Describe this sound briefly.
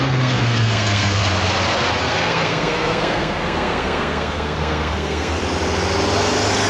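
Lockheed Martin C-130J Hercules turboprop transport flying a display pass.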